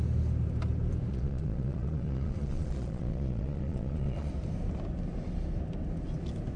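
Steady low engine and road rumble heard inside the cabin of a GMC Yukon Denali driving slowly through deep snow, with a few faint clicks.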